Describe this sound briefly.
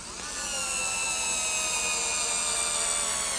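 INGCO lithium-ion cordless screwdriver's small motor whining as it drives a 1.25-inch screw into a wooden block, its pitch slowly sinking as the load grows.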